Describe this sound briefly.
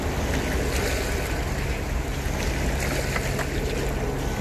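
Steady wind noise on the microphone over the wash of small waves against a rocky shore, with a faint steady low hum underneath.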